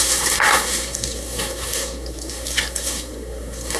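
Chef's knife cutting through stacked fish cake sheets and knocking on a cutting board: one sharp knock about half a second in, then a few faint taps.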